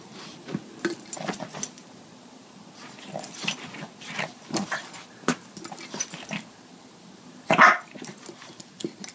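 Small puppy playing on a bed: scuffling and short play growls, then one loud bark about seven and a half seconds in.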